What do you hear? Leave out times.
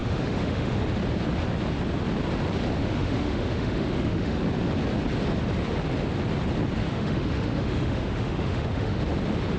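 Steady rush of wind and road noise from a car driving along a highway, a constant low-heavy roar with no changes.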